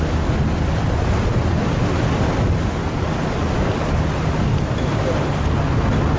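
Floodwater rushing and splashing along the side of a bus as it ploughs through the flooded street, with the low, steady hum of the bus's engine underneath.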